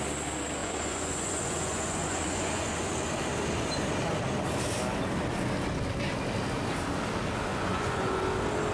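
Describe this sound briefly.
Heavy diesel trucks driving past in road traffic, their engines running over steady tyre and traffic noise.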